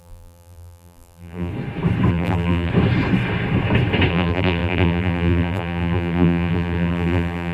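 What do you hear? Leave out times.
Passenger train running at speed, heard from inside a compartment car: a steady, loud rumble of wheels on rail with light clicking.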